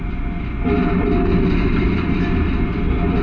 Praha, Park Karlov
contact mic recording of scaffold connected to bridge